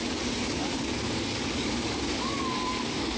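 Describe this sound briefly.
Waterfall pouring and splashing: a steady rushing noise of falling water.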